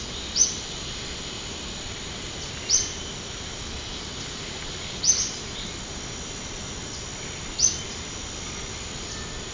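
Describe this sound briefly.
Forest ambience: a steady high insect drone.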